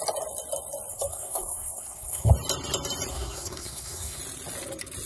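Fishing reel being cranked against a hooked salmon, its gears clicking and whirring in quick, uneven runs. A thump about two and a half seconds in.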